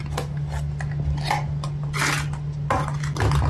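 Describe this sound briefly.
Crinkling and crackling of a plastic candy wrapper as a Minions candy cone is torn open and its small wrapped sweets are handled, in quick sharp crackles with denser rustling stretches.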